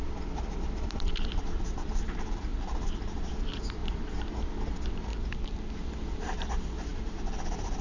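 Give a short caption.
Pencil scratching on paper in short shading strokes over a low steady rumble.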